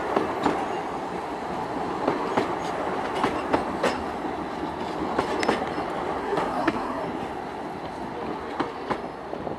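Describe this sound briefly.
NGG16 Garratt steam locomotive No. 87 and its narrow-gauge coaches running into a station and passing close by.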